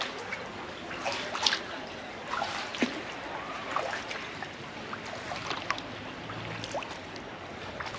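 Sea kayak paddling on calm water: water dripping and trickling off the paddle with small splashes from the strokes, heard as an irregular run of drips and little splashes.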